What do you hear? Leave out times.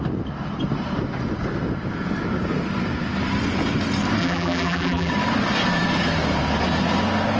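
UAZ Patriot SUV engine working hard under load as it climbs a steep dirt slope. It grows louder and rises in pitch toward the top.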